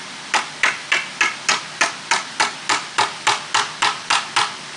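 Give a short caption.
A mallet knocking a wooden peg into a pine bench's through-tenon joint to lock the stretcher to the leg.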